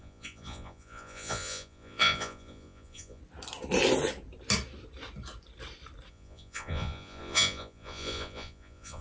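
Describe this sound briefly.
A metal fork and spoon clinking and scraping against ceramic plates while a person eats, with chewing sounds close to the microphone. Scattered short clicks and a few louder scrapes.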